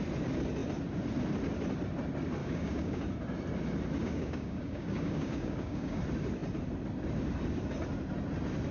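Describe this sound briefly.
Freight train of tank cars and covered hoppers rolling past close by: a steady heavy rumble of steel wheels on rail, with a running clatter of clicks as the wheels pass over the track.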